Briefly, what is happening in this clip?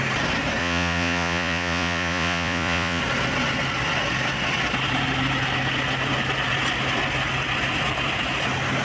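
Shaft-driven threshing machine running at steady speed while crop is fed in, driven by a Fiat 640 tractor's engine working under a steady load. It is a constant hum under a dense, even rush of threshing noise.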